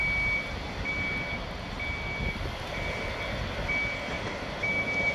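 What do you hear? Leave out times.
Boeing 727's three Pratt & Whitney JT8D turbofans spooling up into reverse thrust on the landing roll. A whine rises in pitch.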